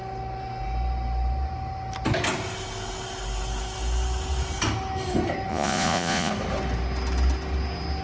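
Okuma ES-L10 CNC lathe being started up at its controls: a steady machine hum, a sharp clunk about one and a half seconds in followed by a brief rush of noise, another click near the middle, and a short whirring burst about five and a half seconds in.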